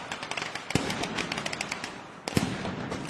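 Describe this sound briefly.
Mascletà firecrackers.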